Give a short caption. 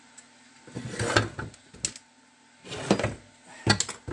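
Knocks and clatters of hand tools and metal gearbox parts being handled on a workbench, in two bursts.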